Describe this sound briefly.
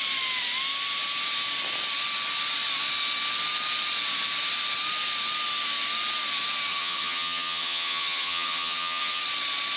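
Small handheld rotary grinder with an abrasive disc, running at speed with a steady high-pitched whine against a brake pad, its pitch dipping slightly as the disc bears on the pad. It is scuffing the pad's friction face and chamfering its edges and corners.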